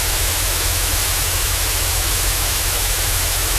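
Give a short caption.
Loud, steady static hiss with a low electrical hum underneath, a noisy audio feed with no room sounds standing out.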